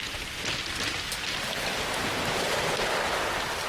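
A wave washing up a shingle beach: a hiss that swells and fades around the middle, over scattered sharp clicks and cracks.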